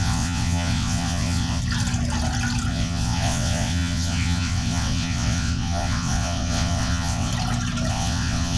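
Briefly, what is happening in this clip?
Steady background hiss with a low hum, even throughout, with no distinct knocks or other events.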